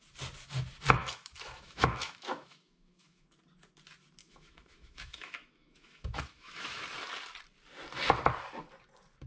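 Chef's knife cutting through an onion onto a wooden chopping board: a few sharp knocks of the blade on the board, then the onion's dry skin being peeled off with a papery crinkle, then more cuts.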